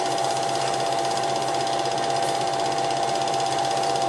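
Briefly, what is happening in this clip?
Cine film projector running: a steady mechanical whirr with a held hum.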